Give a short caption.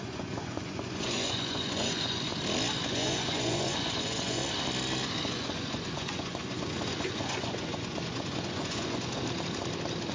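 Several vintage 50cc two-stroke moped engines running as riders pull away.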